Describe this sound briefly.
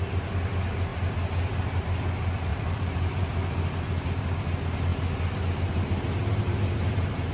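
Diesel engine of a Case IH Magnum-bodied 4.1 Limited Pro Stock pulling tractor idling steadily while it warms up, with a deep, even hum.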